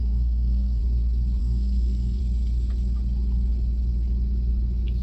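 Steady low background hum, with a couple of faint soft ticks about two and a half seconds in and near the end.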